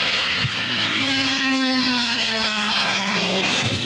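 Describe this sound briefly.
Air-cooled two-stroke kart engines racing past, their buzzing pitch falling and rising again and again as the karts brake into corners and accelerate out.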